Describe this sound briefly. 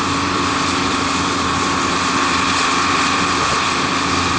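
Steady drone of farm machinery engines at working speed.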